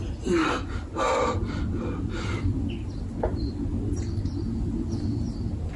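A weightlifter breathing hard while holding a barbell overhead: two strong exhales about half a second and one and a half seconds in, then a softer one. Faint bird chirps and a single light click come later, over a low steady outdoor background.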